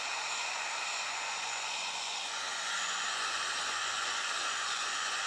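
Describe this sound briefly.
Electric heat gun running on high heat: a steady blowing hiss with a fan whine.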